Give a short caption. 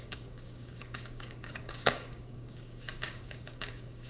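Tarot cards handled and dealt onto a wooden table: a scatter of quick papery flicks and snaps.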